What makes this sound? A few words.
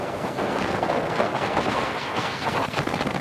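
wind noise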